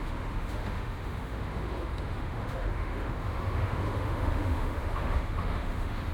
Standing on the corner of Queen Street and Albany Street
Devon, UK